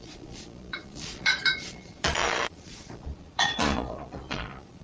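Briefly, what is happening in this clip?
Kitchen handling sounds: scattered knocks and clinks as dishes and a kettle are picked up and set down.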